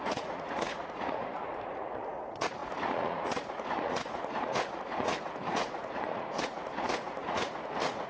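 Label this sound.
pistol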